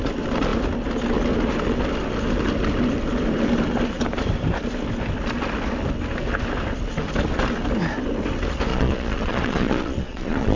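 Electric mountain bike riding down dirt singletrack: steady tyre and trail noise, with a few short knocks from bumps along the way.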